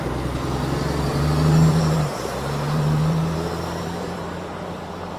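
Military six-wheel-drive cargo truck's diesel engine pulling away, revving up, dropping briefly at a gear change about two seconds in, then revving again and easing off. The sound cuts off suddenly near the end.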